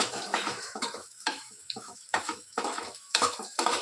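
A metal utensil stirring, scraping and knocking against a tava as roti is tossed in hot spiced oil to crisp, with a light sizzle. The knocks are irregular, about three a second.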